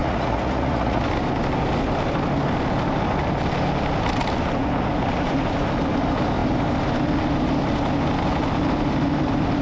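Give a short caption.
Motorcycle engine running steadily while riding along a road, with road and wind noise over it.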